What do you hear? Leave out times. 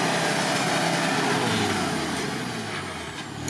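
Off-road vehicle's engine revving hard in repeated surges, its pitch climbing and falling again several times, as it forces through deep swamp mud and cuts itself a rut in the silty bottom.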